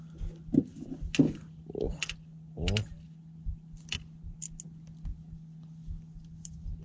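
Baitcasting reel being cranked to bring in a fish, with scattered clicks and knocks of hands on the reel and gear. A steady low hum runs underneath, and a few short voice sounds come between about one and two and a half seconds in.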